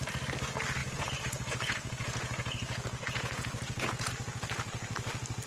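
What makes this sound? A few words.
motorcycle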